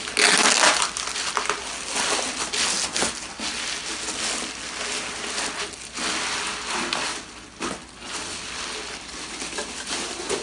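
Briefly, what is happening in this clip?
Bubble wrap crinkling and rustling as it is pulled off and unwrapped by hand, coming in irregular bursts.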